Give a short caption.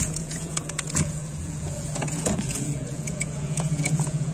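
Small plastic and metal clicks and rattles as a car's brake light switch and its connector under the dashboard are handled and turned in their bracket, over a steady low hum. The switch is being set further forward so the brake pedal presses it fully, the fix for brake lights that stay on by themselves.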